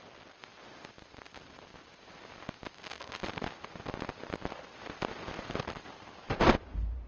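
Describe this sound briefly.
A metal spoon scraping and clinking against the inside of a pot of hot jam while it is stirred and skimmed, an irregular clatter with sharp clicks.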